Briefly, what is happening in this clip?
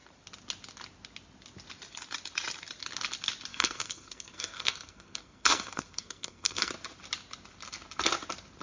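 Foil wrappers of Chronicles Draft Picks football card packs crinkling and tearing as the packs are ripped open by hand.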